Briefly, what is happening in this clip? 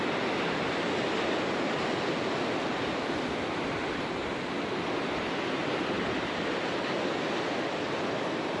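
Rough sea surf breaking and washing over a boulder shore: a steady, unbroken rush of churning white water.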